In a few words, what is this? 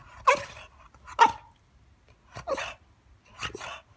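dog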